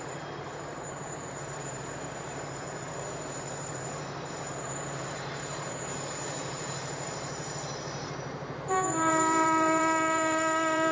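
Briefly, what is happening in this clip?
GE Class 70 diesel locomotive labouring up a steep bank at the head of a heavy loaded ballast train, a steady engine drone growing louder as it nears.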